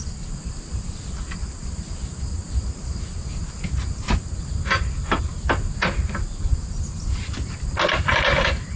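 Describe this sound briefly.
A wooden porch post knocking and scraping as it is stood up and worked into place under the porch roof beam: scattered single knocks.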